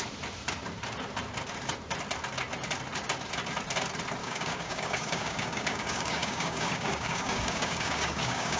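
Storm wind rushing and buffeting over a phone's microphone as a tornado approaches: a dense, steady rushing noise full of crackles that slowly builds.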